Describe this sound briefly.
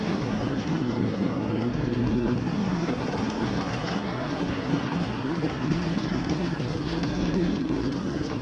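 Tractor engine running steadily, heard from inside the cab.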